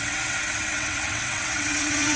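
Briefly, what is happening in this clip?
Three-spindle wood CNC router running, its spindle giving a steady whine while the bit routes grooves in a wooden board.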